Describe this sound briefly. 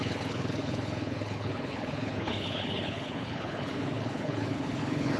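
Street traffic: motor vehicles passing.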